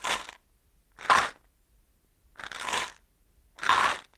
Pills shaking and striking against the bottle's interior surface.
pills, shaken, shaking, shook, rattle, motion, rattling, shake